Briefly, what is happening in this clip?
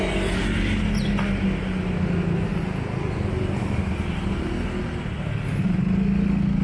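Street traffic: motor vehicles, cars and motorcycles, driving past.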